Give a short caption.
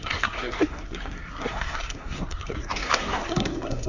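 Kayak paddle strokes: the blade dipping and pulling through the water, with splashes and drips running off the paddle, over a low rumble.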